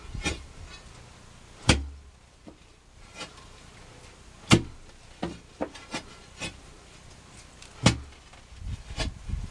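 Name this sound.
digging tool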